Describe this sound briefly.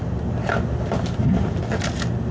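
Hands opening and handling a sealed box of trading cards: scattered short clicks and rustles of cardboard and wrapper.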